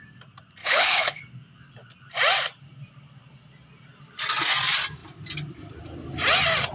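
Cordless impact wrench running in five short bursts, each a rising whine, as it spins the 10 mm clutch spring bolts out of the clutch pressure plate.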